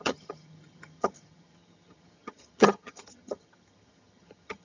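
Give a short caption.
A small hand tool scraping and tapping against wood as sawdust-and-glue filler paste is forced into gaps in a wooden net frame.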